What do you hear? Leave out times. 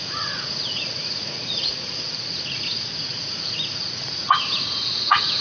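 Turkey call imitating a hen: loud, sharp, clipped clucks and cutting.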